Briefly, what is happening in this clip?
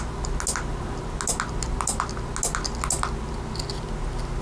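Sharp plastic and relay clicks, about a dozen, mostly in close pairs, from the buttons of a 433 MHz key-fob remote being pressed and the relays of a KR1204 12 V 4-channel relay module switching channels 3 and 4 on and off in latch mode.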